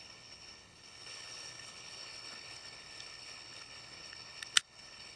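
Steady high hiss of gas escaping from a canister camp stove's burner, its valve just opened, then one sharp click about four and a half seconds in from a utility lighter's igniter held at the burner.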